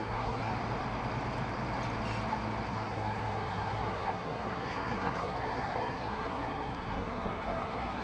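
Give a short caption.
Komatsu crawler bulldozer's diesel engine running steadily under load as the machine pushes and spreads dirt.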